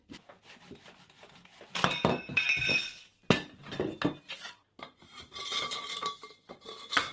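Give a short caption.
Clinks and knocks of aluminium square tubing, brackets and bolts as a folding cot bed frame is dismantled on a workbench.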